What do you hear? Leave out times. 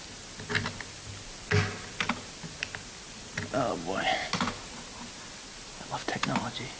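A few sharp clicks and taps from hands working a device on a lectern, picked up close by the lectern microphone.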